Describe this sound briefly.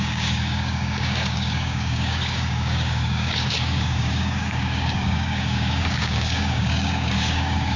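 Sonalika Supreme DI 50 hp tractor's diesel engine running steadily.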